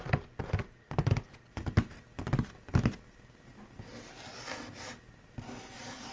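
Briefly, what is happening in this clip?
Fingertips tapping and fingernails scratching and tracing on the lid of a cardboard Adidas shoe box. Runs of quick, light taps alternate with stretches of soft scratching.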